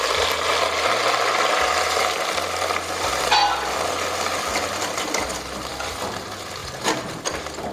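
Loud hissing sizzle as a thin semolina mixture is poured slowly into hot ghee and caramelized sugar, the pot boiling up hard; the hiss fades gradually, with a couple of knocks near the end.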